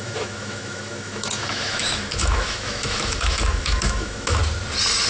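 Typing on a computer keyboard: a quick run of key clicks with a few heavier keystrokes, starting about a second in and lasting about three seconds, then a brief soft hiss.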